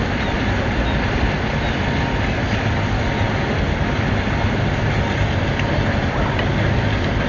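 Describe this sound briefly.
Steady low rumble of outdoor background noise, with a handful of faint sharp taps scattered through it.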